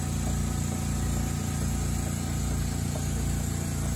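Small oscillating-cylinder model steam engine running steadily on compressed air, with a fast, even beat from the cylinder and flywheel.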